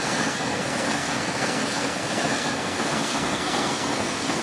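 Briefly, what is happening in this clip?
JR Freight M250 Super Rail Cargo electric freight multiple unit passing at speed, its wheels clattering steadily over the rail joints.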